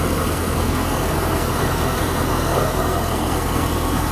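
Volvo Penta 7.4-litre V8 marine inboard engine running at a steady idle, heard close up in the open engine bay.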